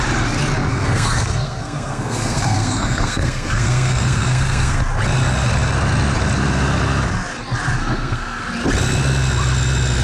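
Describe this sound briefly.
Onboard sound of a 3D-printed OpenRC F1 radio-controlled car driving hard: a loud steady rumble from its drivetrain and wheels on the concrete, under an electric motor whine that rises and falls with the throttle.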